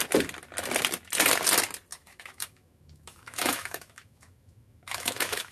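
Plastic Chapagetti instant-noodle packets crinkling as they are handled, in four separate spells of rustling with short quiet gaps between them.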